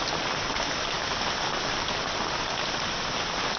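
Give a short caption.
Steady outdoor hiss with scattered light ticks and a faint high hum above it, the kind of sound that rain pattering on forest leaves makes.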